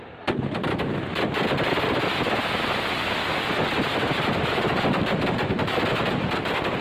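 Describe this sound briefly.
Firecrackers packed inside a burning Ravan effigy going off in rapid strings, a dense crackle of sharp bangs.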